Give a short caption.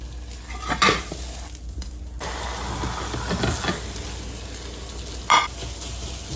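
Kitchen utensils and dishes clinking and knocking against a frying pan, about ten sharp knocks spread out over the stretch, over a faint steady sizzle of frying.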